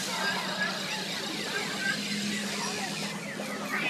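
Steady hiss of water jets spraying at a splash pad, with people's voices and a low steady hum underneath.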